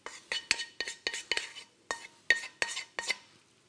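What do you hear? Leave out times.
A metal spoon clinking and scraping against a glass baking dish as a chard and chicken filling is spooned and spread over potato slices.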